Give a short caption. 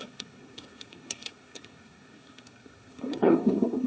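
Metal gearbox parts and tools clinking and knocking against each other and the crankcase as a moped's AM6 engine is reassembled by hand.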